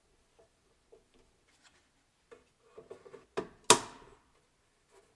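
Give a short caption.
Plastic side mirror of a van being handled and pressed into its mount.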